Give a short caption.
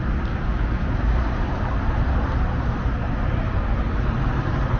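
Street traffic: a steady, continuous rumble of passing cars, with no single sound standing out.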